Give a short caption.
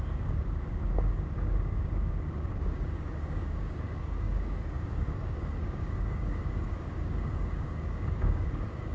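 Yamaha DragStar Classic's V-twin engine running at cruising speed, heard as a steady low rumble mixed with wind rumble on an action camera's microphone.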